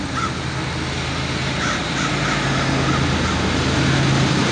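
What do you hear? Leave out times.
Canadian Pacific freight train's diesel locomotives approaching: a steady low engine drone that grows louder as the lead unit nears.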